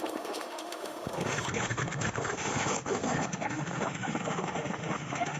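Masonry trowel scraping and tapping on wet concrete and loose stones, a quick irregular run of clicks and scrapes that starts about a second in.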